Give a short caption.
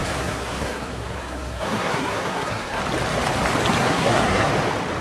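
Small waves lapping and washing over a shallow gravel lakeshore, swelling and ebbing, with wind rumbling on the microphone.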